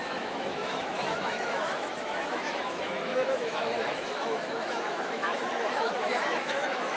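Dense chatter of a large crowd of guests, many voices talking over one another at a steady level.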